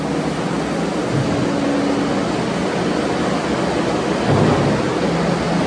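Kubota SVL95-2S compact track loader's four-cylinder diesel engine running steadily while the machine lowers its bucket and turns on its tracks, with a brief surge about four and a half seconds in.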